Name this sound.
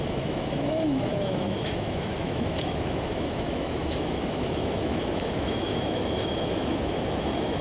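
wind noise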